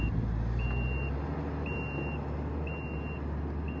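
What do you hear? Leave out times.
Kubota SVL90-2 compact track loader's Kubota V3800 four-cylinder diesel running hard as the machine digs and pushes dirt, its engine pitch dipping and rising several times.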